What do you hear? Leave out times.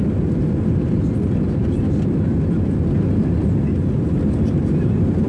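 Airbus A320 takeoff roll heard from inside the passenger cabin: the engines at takeoff power and the runway rumble make a loud, steady, deep noise.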